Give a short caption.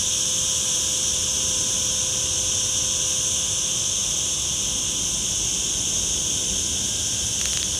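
Steady chorus of cicadas, a continuous high-pitched buzzing that holds level throughout.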